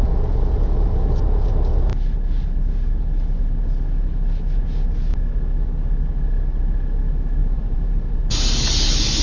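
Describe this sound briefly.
Steady low rumble of a semi truck idling, heard inside its cab.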